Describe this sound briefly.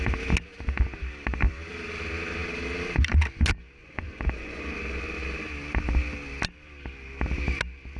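Dirt bike engine revving up and down with the throttle as it climbs a rough trail, with many sharp knocks as the bike jolts over bumps.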